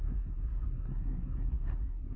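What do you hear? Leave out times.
Motorcycle engine running steadily at cruising speed, heard from the moving bike as an even, low-heavy drone.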